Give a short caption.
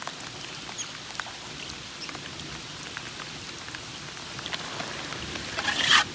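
Light rain pattering, many scattered drop ticks over a low steady noise.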